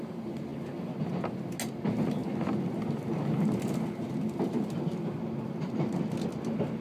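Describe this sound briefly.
Inside a JR 185 series electric train while running: a steady low hum with the wheels clattering over the rails.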